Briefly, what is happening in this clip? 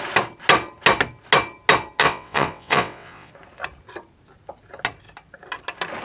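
Metal hand tools working at a van's A/C compressor clutch plate: irregular scraping and rubbing, with scattered clicks and knocks.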